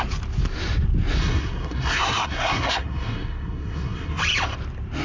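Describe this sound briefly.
Fishing reel and line worked against a hooked fish.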